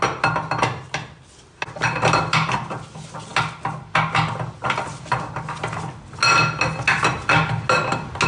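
Camshaft being slid out of a 5.3-litre iron-block LS V8 by hand, its steel lobes and journals clinking against the cam bearings and block in a run of sharp metallic clicks, each with a short ring. There is a brief pause just before one and a half seconds in, and the loudest knock comes about six seconds in.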